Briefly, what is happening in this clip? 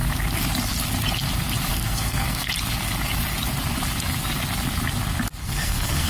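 Malpua batter cakes deep-frying in hot oil in an iron kadai: a steady sizzle with many small scattered pops and crackles.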